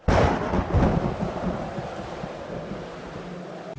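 Thunder cracks in suddenly just after the start, swells again about a second in, then rolls on and slowly dies down to a low rumble.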